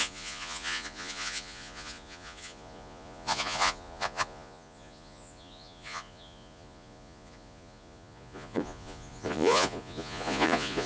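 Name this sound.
blowtorch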